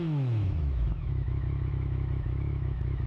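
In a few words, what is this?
motorcycle exhaust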